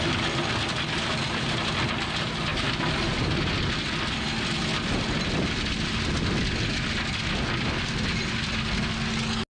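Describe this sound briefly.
Tractor engine running steadily while its PTO-driven flail mower drum chops pruned orchard brush: a constant engine hum under a steady rushing noise.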